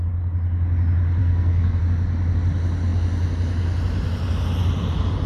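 Light single-engine propeller aeroplane taxiing, its engine a steady low drone.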